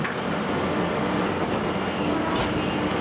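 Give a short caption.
Pak-Mor rear-loader garbage truck running at the curb with its hydraulics working, a steady whine over the engine drone, and a few sharp knocks as carts are tipped at the rear hopper.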